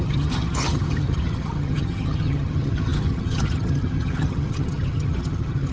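Hands groping and splashing in shallow muddy paddy-field water, with scattered small splashes and squelches and one sharper splash about a second in, over a low steady rumble.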